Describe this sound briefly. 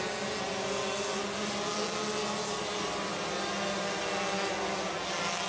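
Several 125cc micro sprint race cars running together on a dirt oval, a steady loud mix of engine tones whose pitches waver slightly as the cars circle.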